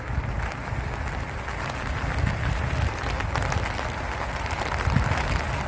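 Light rain pattering steadily on a pond's surface, over a low rumble.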